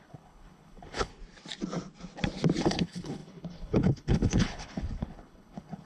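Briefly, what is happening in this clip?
Handling noise of a plastic sewer pipe with a plastic bottle fitted inside.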